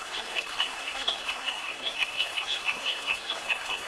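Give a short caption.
Steady sound of flowing water.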